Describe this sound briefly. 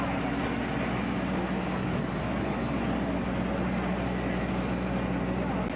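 Steady droning hum of aircraft and ground-vehicle engines on an airport apron.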